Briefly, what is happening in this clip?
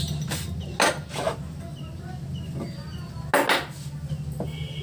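Hammer striking metal on a workbench.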